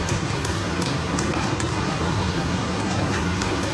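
Hands sloshing through potato sticks in a steel bowl of water, giving small wet clicks and squelches over a steady low hum.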